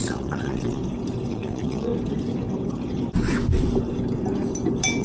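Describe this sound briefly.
Sips and small sloshes of kombucha in a glass bottle, drunk from the bottle and through a metal straw, with a few sharp clinks, over a steady low hum.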